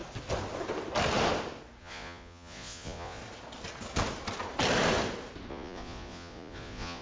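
Bodies landing on judo mats during uki-waza sacrifice throws, with breakfall slaps: one heavy impact about a second in and another about five seconds in. Between the impacts there is quieter scuffling of bare feet and cotton jackets on the mat.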